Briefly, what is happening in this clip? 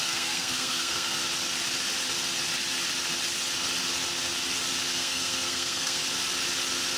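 Bajaj Pulsar 200 NS single-cylinder engine at racing revs, heard from on board the bike with wind rushing past.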